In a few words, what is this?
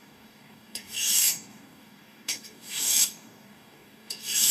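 honing rod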